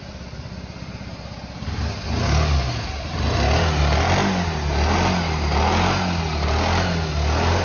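Suzuki Burgman 125 scooter's single-cylinder four-stroke engine idling, then blipped repeatedly from about two seconds in, each rev rising and falling in pitch.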